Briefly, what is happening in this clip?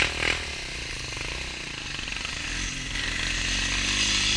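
ATV engines running on a snowy trail ride, the pitch rising and falling with the throttle.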